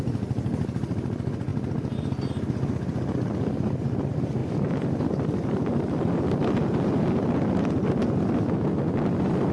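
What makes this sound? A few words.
wind noise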